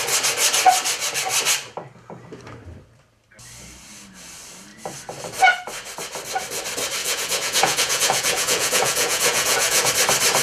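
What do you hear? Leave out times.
Sandpaper rubbed by hand over a white model ship part in rapid back-and-forth scraping strokes.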